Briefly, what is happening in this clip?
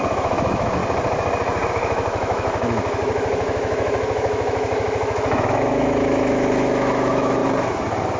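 Suzuki Skywave 250 Type M scooter's single-cylinder engine running while riding.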